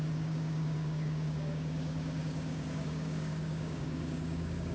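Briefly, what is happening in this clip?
A car's V8 engine runs steadily at idle, most likely the 1968 Mustang's 289 V8 after its alternator swap.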